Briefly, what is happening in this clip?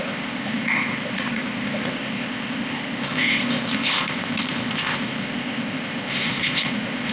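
A knife slicing pats of butter off a stick in its wrapper and dropping them into an oiled glass baking dish: a few scattered light clicks and brief rustles over a steady low hum.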